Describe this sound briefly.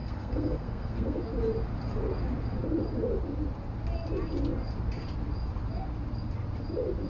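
Kamangar domestic pigeons cooing again and again in low calls.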